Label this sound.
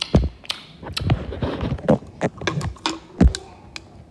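handling noise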